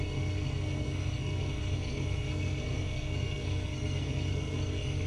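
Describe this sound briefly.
Fishing boat's engine running steadily: a loud, even drone with a constant hum over it.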